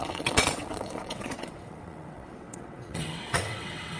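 Hot water running from a dispenser tap into a glass French press of coffee grounds, with a sharp click about half a second in.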